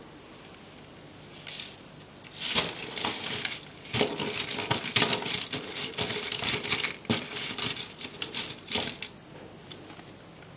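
Small plastic Lego pieces clattering and clicking against each other and the tabletop, a dense run of rattles from about one and a half seconds in to about eight and a half seconds in.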